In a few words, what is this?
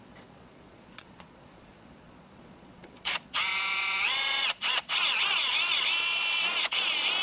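cordless drill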